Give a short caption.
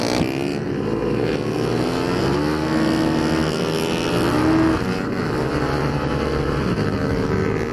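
Onboard sound of a tuned Yamaha Mio scooter with a 230 cc four-valve engine, running as it rolls out and accelerates onto the track.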